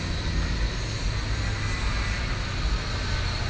Dongshan Station, Yilan County - Morning town
Sitting in the square in front of the station, Homes under construction across the sound, Followed by a train traveling through, Binaural recordings, Zoom H4n+ Soundman OKM II